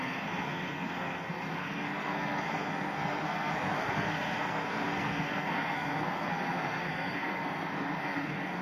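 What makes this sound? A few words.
jet ski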